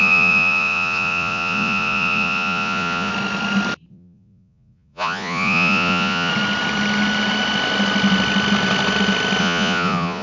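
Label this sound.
hand mixer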